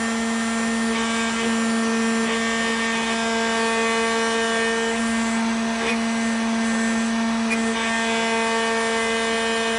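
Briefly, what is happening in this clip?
Homemade CNC router's spindle motor running at a steady pitch as its engraving bit carves a block of candle wax.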